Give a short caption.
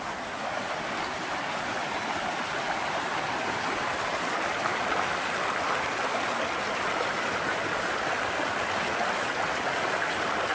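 Shallow mountain stream rushing over rocks, a steady hiss of water.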